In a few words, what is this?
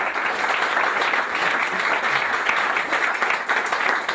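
applause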